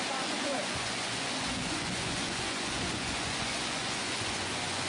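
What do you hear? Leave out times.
Heavy tropical rain pouring down in a steady, dense hiss.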